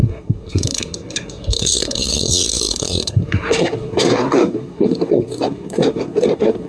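Spinning reel and rod being handled right at the microphone: hands and sleeve scraping and rubbing against the reel, first a hissing scrape, then a run of short rasps, about two or three a second, until just before the end.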